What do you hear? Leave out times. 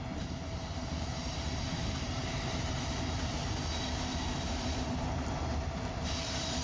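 Freight train's lead diesel-electric locomotives passing close by on a curve: the engines run with a steady low rumble while the steel wheels squeal in the curve and clatter over the rails.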